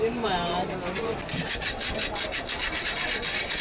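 Small wooden fortune-slip drawer being pulled open, wood rasping on wood in quick, juddering strokes from about a second in.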